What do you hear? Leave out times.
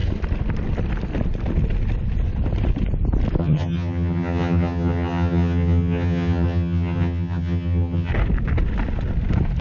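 Mountain bike rolling fast over a rough dirt and rock singletrack, with the steady rattle and knocks of the bike over the bumps and wind buffeting the microphone.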